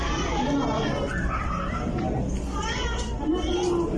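Indistinct background chatter: several voices talking at once, none clearly, some of them high-pitched, over a low steady hum.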